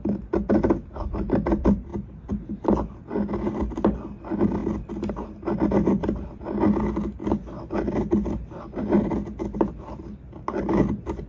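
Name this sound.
knife scraping wood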